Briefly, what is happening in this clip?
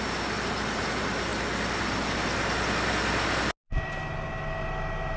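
John Deere combine's diesel engine running steadily, heard from outside beside the machine. After a cut, the steady engine hum and whine inside the combine's cab as it drives, with a few knocks.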